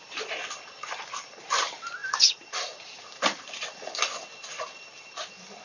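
Dry leaf litter rustling and crackling in irregular bursts under macaques moving about, with a brief rising squeak about one and a half seconds in and a sharp crackle just after it.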